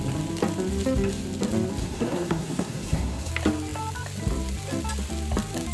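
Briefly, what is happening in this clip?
Slices of meat sizzling in oil in a tiny stainless-steel frying pan, with scattered light clicks of a small metal fork against the pan as the pieces are turned and lifted out.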